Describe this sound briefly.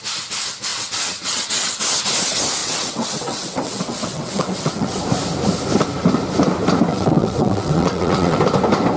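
LMS Stanier 'Black Five' two-cylinder 4-6-0 steam locomotive under steam.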